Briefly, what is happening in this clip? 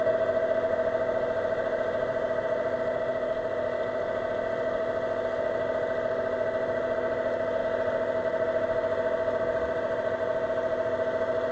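Underwater scooter (diver propulsion vehicle) electric motor running with a steady, even whine heard underwater.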